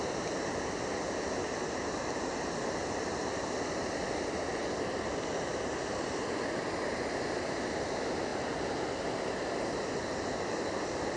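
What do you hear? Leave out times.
Water pouring over a low concrete river weir: a steady, unbroken rush.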